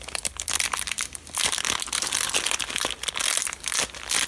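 Clear plastic packaging bag crinkling in quick, irregular crackles as hands squeeze a foam squishy through it, the loudest crinkle about one and a half seconds in.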